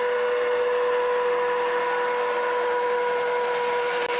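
Steady motor drone with one held mid-pitched whine over a hiss, cutting in abruptly and staying even throughout.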